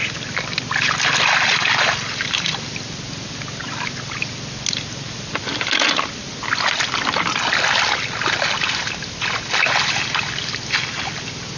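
Shallow water splashing and trickling as hands grope through it and feet wade, in short irregular bursts. About halfway through comes one sharp knock, the loudest sound, as snails are dropped into a plastic bucket.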